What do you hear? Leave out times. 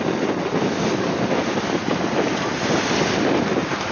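Wind buffeting the microphone over the rush and slap of sea water around a moving boat.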